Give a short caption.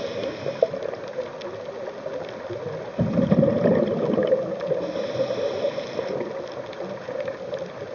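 Scuba diver breathing through a regulator underwater.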